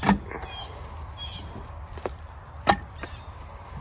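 Split hardwood firewood (oak and cherry) being handled and stacked, pieces knocking against each other in a few sharp wooden clunks, the loudest about a third of a second in and just before three seconds.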